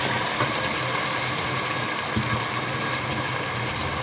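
Goat meat and onions sizzling in hot oil in an aluminium pot, with a few light knocks and scrapes of a steel ladle stirring them.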